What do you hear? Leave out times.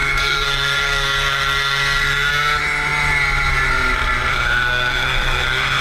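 Go-kart engine heard from onboard at racing pace.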